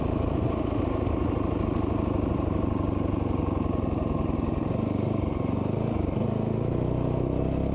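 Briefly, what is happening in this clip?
Small motorbike engine running steadily under way.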